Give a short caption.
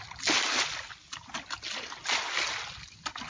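Plastic bucket bailing shallow muddy water.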